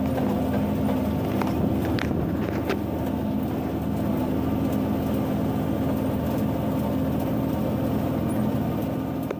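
John Deere tractor engine running steadily, heard from inside the cab, with a few light clicks about two seconds in.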